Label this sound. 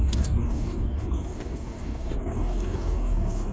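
car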